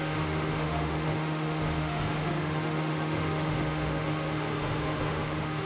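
Kubota BX2380 tractor's three-cylinder diesel running steadily under load, driving a BX2816 front-mounted snowblower as it throws snow out of its chute: a constant engine hum over a broad rushing noise.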